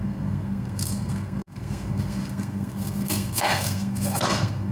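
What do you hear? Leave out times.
Food preparation on a plastic cutting board: scattered knife taps and clicks as long beans are handled and a red onion is peeled and trimmed, over a steady low hum.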